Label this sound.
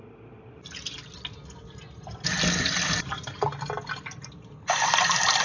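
tap water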